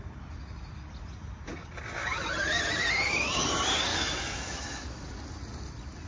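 Arrma Mojave 4S RC short course truck driving past on grass, its brushless motor and drivetrain whining and rising in pitch as it accelerates. The whine is loudest midway and cuts off suddenly about four and a half seconds in, over a steady low rumble.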